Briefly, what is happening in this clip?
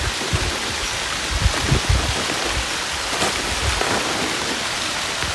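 Steady rushing hiss of a distant waterfall, with irregular gusts of wind buffeting the microphone.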